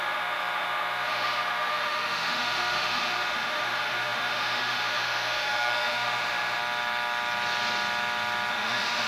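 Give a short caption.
A small engine running at a steady speed, a drone with an unchanging pitch throughout.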